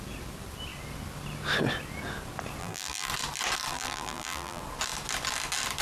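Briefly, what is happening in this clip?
Footsteps crunching and shuffling on dry leaves and broken debris on a bare floor.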